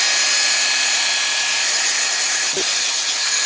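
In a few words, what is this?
rotary polisher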